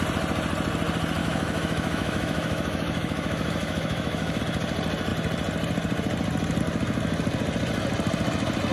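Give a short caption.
Single-cylinder diesel engine of a two-wheel walking tractor running steadily under load as it drags a harrow through flooded paddy mud.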